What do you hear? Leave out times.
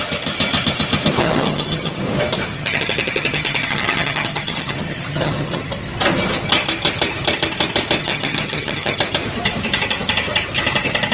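Hydraulic breaker on a Hitachi excavator hammering into the concrete and masonry of an old railway tunnel arch: rapid, rapid-fire blows in long runs with a few brief breaks, over the excavators' diesel engines running.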